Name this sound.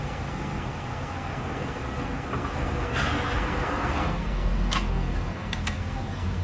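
pulley parts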